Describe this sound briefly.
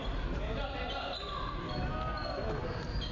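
Sounds of a basketball game in a gym: the ball bouncing on the hardwood court, sneakers squeaking in short high chirps, and players and spectators calling out, all echoing in the large hall.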